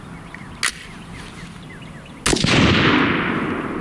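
A sharp click about a second in, then a single shot from an AR-15 chambered in .223 Wylde about two and a half seconds in, its report echoing and fading away over a second and a half.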